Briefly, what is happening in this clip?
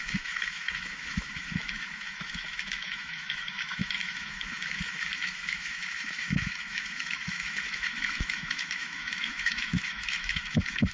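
Underwater ambience picked up by a camera in its housing: a steady crackling hiss with scattered dull knocks.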